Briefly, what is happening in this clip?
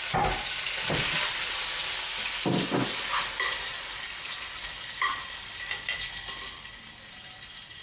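Ribeye steak pieces sizzling in a hot wok, with scattered sharp clicks of metal tongs against the wok and a glass bowl as pieces are lifted out.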